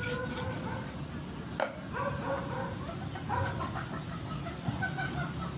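Meat cleaver chopping through a duck carcass onto a wooden chopping block: one sharp, loud chop about one and a half seconds in, with lighter knocks later. Animals call in the background.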